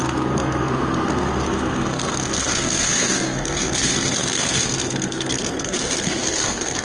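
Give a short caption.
Clear protective plastic film crinkling and crackling as it is peeled off a smooth reflective panel, louder in a few swells, over a low steady hum.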